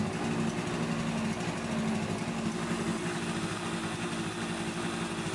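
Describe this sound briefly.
1971 Yamaha CS200 two-stroke twin engine running steadily at idle.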